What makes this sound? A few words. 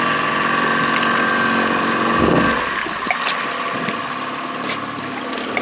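boat engine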